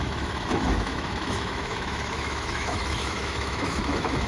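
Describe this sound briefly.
Automated side-loader garbage truck with a New Way Sidewinder arm at work, its engine running throughout.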